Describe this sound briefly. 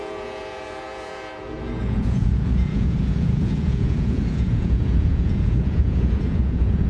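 A freight train passes close by, its covered hopper cars rumbling and clacking over the rails. A diesel locomotive horn sounds over them.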